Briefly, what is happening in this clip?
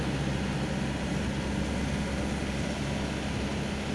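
Vehicle engine running steadily with road and tyre noise, heard from inside the cabin while driving.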